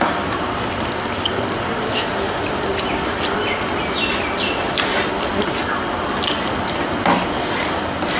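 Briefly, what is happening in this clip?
Fingers mixing rice and curry on a steel plate: soft wet squishing and scraping, with about half a dozen sharp clicks and taps along the way.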